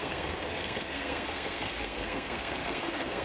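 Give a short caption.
Freight train rolling past at close range: a steady, loud rumble and clatter of wheels on the rails as tank cars and covered hoppers go by.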